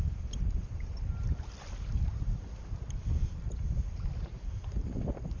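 Heavy wind buffeting the microphone, a gusty low rumble that rises and falls, with a few faint small ticks above it.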